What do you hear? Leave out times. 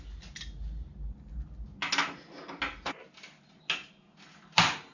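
Steel workpieces and locking C-clamp pliers clanking and clicking against a steel welding table as parts are laid out and clamped: about twenty sharp metallic knocks at irregular intervals, with quieter handling noise between them.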